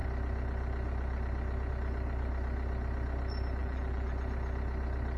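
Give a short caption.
An engine running steadily at idle, a constant loud low drone.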